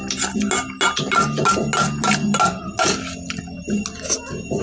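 Metal spoon clinking and scraping against a stainless steel bowl while scooping rice: a quick run of sharp clinks over the first three seconds, then fewer.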